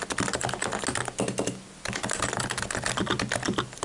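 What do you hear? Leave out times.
Continuous typing on a Topre Realforce R3 45 g silent electrostatic capacitive keyboard: a dense stream of keystrokes with a few short pauses.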